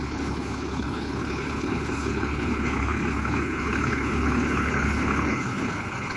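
Tractor engine running steadily close by, with a deep hum that drops away about five and a half seconds in.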